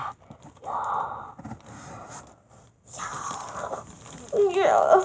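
A child's indistinct voice in short breathy, whispered bursts, with a brief voiced sound near the end.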